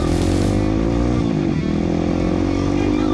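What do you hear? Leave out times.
Kawasaki D-Tracker's single-cylinder engine pulling the bike up to speed.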